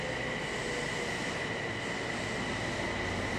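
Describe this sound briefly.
Toei Mita Line 6300-series subway train standing in an underground station, giving a steady high-pitched electrical whine over a broad rumble.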